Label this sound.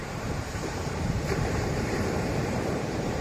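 ocean waves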